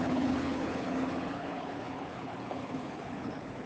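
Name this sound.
supercar engine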